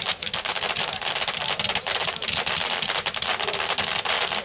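Fireworks firing in quick succession: a dense, continuous crackle of many small pops and bangs.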